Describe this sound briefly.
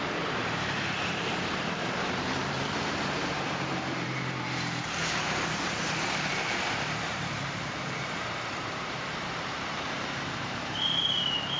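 Scania K410 coach's inline-six diesel engine running at low revs as the bus manoeuvres, with passing traffic.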